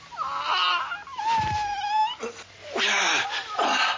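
A man's strained wailing cries and groans while being wrestled to the floor: several short cries that fall in pitch, and one held high whine about one and a half seconds in.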